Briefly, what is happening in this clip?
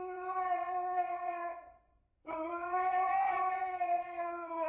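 Husky howling.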